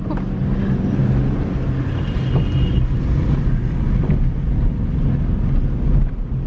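Car engine running with steady tyre and road rumble, heard from inside the cabin while driving.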